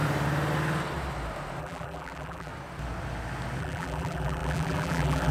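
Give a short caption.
Volkswagen Vanagon's water-cooled flat-four running through a new Vintage Speed header and muffler as the van drives by. The exhaust note fades as the van moves off.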